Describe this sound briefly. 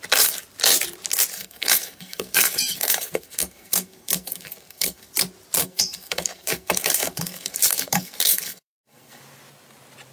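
Hands squeezing and kneading slime, giving fast wet pops and crackles.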